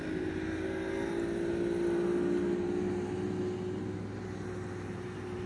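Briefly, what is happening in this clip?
Motorboat engine running at speed as the boat approaches.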